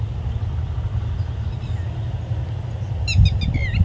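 A bird calls in a quick series of short, high chirps, some sliding down in pitch, starting a little over three seconds in. A steady low rumble runs underneath.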